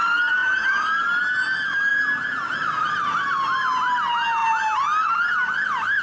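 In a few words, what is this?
siren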